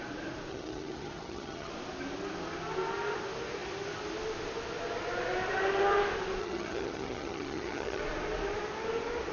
Jacksons Ln, Scarborough, UK - Gold Cup 2020 ...
Gold Cup 2020 ... 600 odds practice ... dpa bag MixPre3 ...